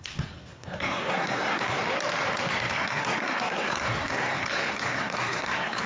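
A couple of sharp table tennis ball clicks at the end of a rally. About half a second in, the hall's crowd breaks into applause that carries on.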